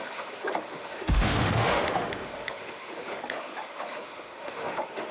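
A single loud thump about a second in that dies away within a second, over scattered small clicks and the noise of a boat on the water.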